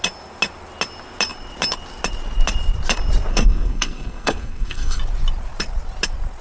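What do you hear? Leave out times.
Stihl AX6 600-gram forged-steel carving axe, unsharpened from the shop, chopping into a relatively dry cherry blank on a chopping block.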